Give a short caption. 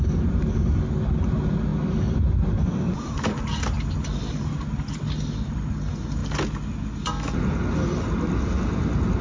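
A low, uneven rumble, with a few sharp knocks as eels are cut on a wooden chopping block and washed in a metal basin.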